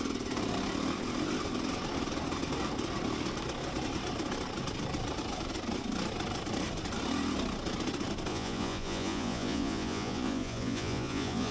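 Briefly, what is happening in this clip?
Enduro motorcycle engine running and revving up and down, its pitch rising and falling again and again, with clattering over rough ground.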